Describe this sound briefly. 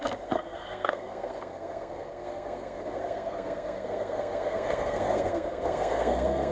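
Off-road 4x4 engine revving through the snow.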